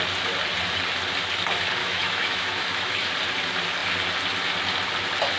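Mutton curry bubbling at a steady boil in an aluminium wok over a gas burner, an even hiss with a few light clicks near the end. The sound cuts off suddenly just before the end.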